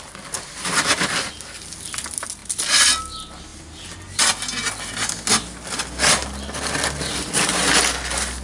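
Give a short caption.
Pickaxe and spade digging into gravelly, stony ground.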